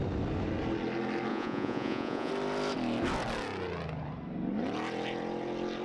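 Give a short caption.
Stadium Super Truck's V8 engine heard from inside the cab under race conditions, its pitch climbing under acceleration and dropping back at shifts and braking, over and over.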